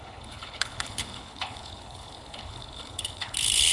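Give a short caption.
Bicycle drivetrain turned by hand on a stand: a few faint light clicks as the rear derailleur shifts the chain across the custom 10-speed cassette.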